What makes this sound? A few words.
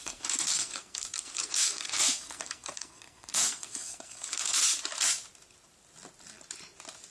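handling noise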